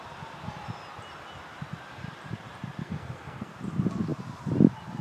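Footsteps on a wooden deck: soft, irregular low thuds as someone walks across the boards, growing louder toward the end.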